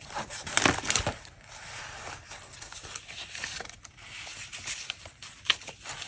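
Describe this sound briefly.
Paper being handled up close: sheets and journal pages rustling and crinkling as they are lifted, flipped and smoothed, with irregular sharp taps and clicks throughout.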